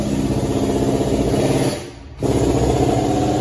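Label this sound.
engine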